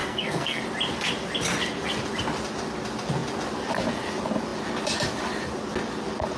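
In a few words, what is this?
chirping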